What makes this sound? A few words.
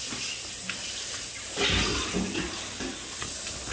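cat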